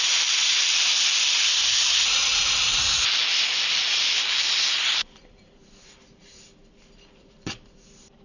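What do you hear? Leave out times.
Hand-held pot sandblasting gun blasting sand onto a steel knife blade.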